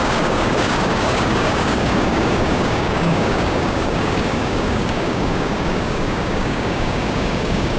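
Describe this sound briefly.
Surf washing up over the sand at the water's edge.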